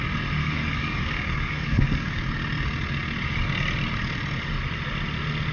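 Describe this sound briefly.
Steady low rumble of a light aircraft's piston engine idling.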